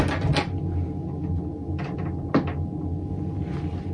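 Handling noise of small plastic toy figures being picked up: a cluster of knocks and rustles in the first half-second, then a few brief clicks about two to two and a half seconds in.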